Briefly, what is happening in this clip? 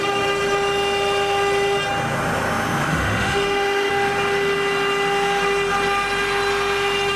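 STM1325 wood CNC router's 3 kW spindle running with a steady high whine while its bit cuts into a wooden board. A rougher cutting noise swells up a few times.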